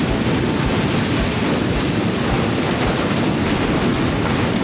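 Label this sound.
surf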